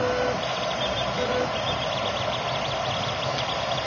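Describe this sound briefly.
FDM 3D printer printing. Its stepper motors give short, evenly spaced tones and quick rising-and-falling whines as the print head moves back and forth, over the steady whoosh of the hotend cooling fan.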